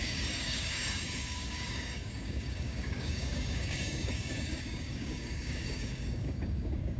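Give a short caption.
A freight train of covered hopper and tank cars rolling past close by, its wheels running over the rails in a steady, loud rumble.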